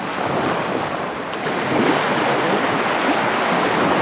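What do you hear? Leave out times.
Ocean surf: waves breaking and washing in.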